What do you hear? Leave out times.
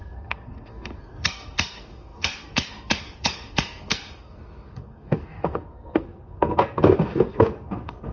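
Farrier working an old horseshoe off a hoof with metal hand tools.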